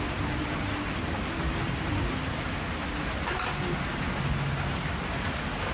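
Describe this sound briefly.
Steady background hiss like rain.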